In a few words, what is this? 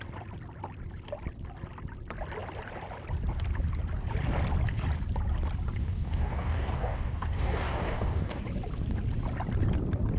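boat hull water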